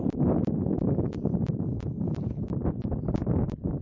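Wind rumbling on the camera microphone, with an even run of sharp ticks about three times a second over it.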